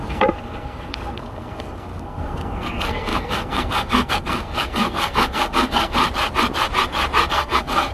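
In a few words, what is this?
hand saw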